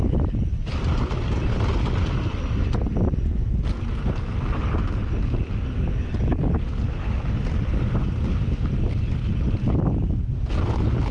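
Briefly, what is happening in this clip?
Wind buffeting the microphone of a camera on a mountain biker riding downhill: a heavy, steady rumble with a rushing hiss that drops back briefly a few times.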